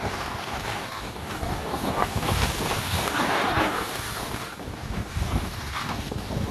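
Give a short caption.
Skis hissing and scraping over spring snow on a downhill run, swelling and fading with the turns, with wind rumbling on the microphone.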